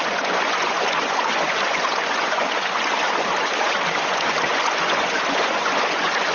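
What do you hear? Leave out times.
Steady running water, like a flowing stream, with no change in level.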